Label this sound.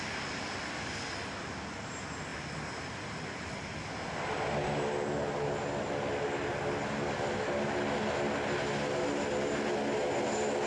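aircraft engine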